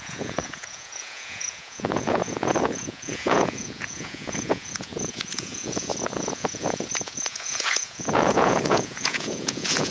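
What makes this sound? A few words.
insect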